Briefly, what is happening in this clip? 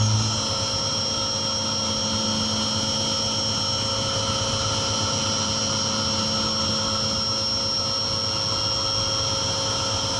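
Mini vertical machining centre's spindle whining steadily as an end mill cuts a 6061 aluminium part under flood coolant. The whine holds several level high tones over a steady noisy hiss.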